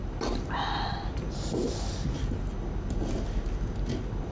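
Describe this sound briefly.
Close-miked eating sounds: a metal spoon clinking and scraping against a plate, with scattered small clicks and wet mouth sounds of chewing soft fruit in chili sauce.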